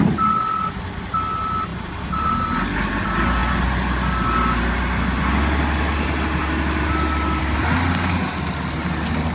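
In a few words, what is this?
wheel loader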